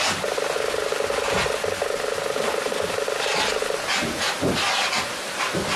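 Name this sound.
marker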